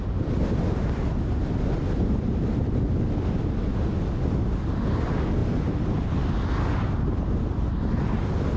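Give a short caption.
Steady wind rushing over the microphone and low road rumble from a car driving at speed.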